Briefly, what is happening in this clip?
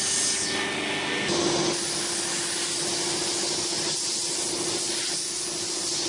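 CNC router with a 4.5 kW high-speed spindle cutting decorative grooves into MDF board: a steady power-tool whine with cutting hiss.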